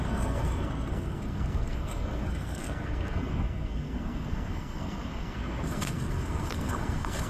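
Sea waves washing against shoreline rocks, with wind buffeting the microphone as a steady low rumble; three short sharp clicks come about six, six and a half and seven seconds in.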